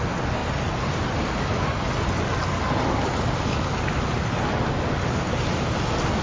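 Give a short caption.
Steady outdoor wash of wind and small waves at the water's edge.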